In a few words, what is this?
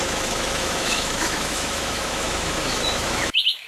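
bird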